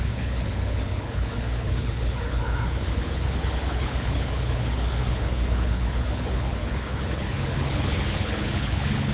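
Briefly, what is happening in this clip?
Steady heavy rain with traffic on a wet street.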